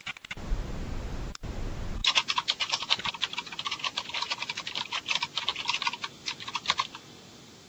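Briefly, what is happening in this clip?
Computer keyboard typing, faint, in several runs of quick keystrokes with short pauses between them.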